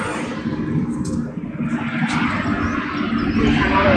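Steady low outdoor background rumble, with a few faint clicks.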